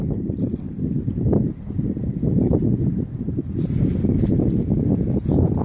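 Wind buffeting the microphone on an open boat: a loud, uneven low rumble.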